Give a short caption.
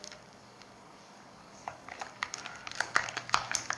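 A spatula stirring and folding a thick cream mixture in a glass bowl, making wet squelches and sharp clicks against the glass in busy bursts.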